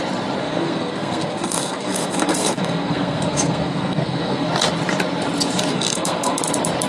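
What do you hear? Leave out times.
Wooden popsicle sticks and a hot glue gun handled on a wooden tabletop.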